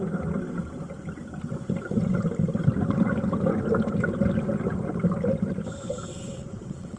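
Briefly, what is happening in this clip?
Scuba diver breathing through a regulator underwater.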